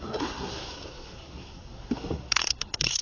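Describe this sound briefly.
A musky being played at the side of a boat.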